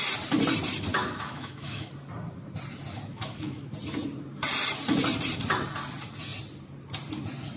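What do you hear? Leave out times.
Semi-automatic cable seal inserting and crimping machine cycling.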